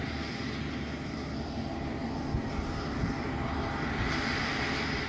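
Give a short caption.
Tractor engine running steadily while a LEON vertical-beater manure spreader throws manure out behind. A few short knocks stand out over the drone.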